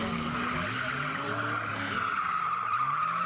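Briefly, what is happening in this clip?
Nissan Skyline drifting.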